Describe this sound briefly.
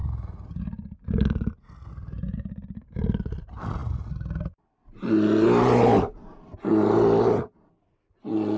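A big cat vocalizing.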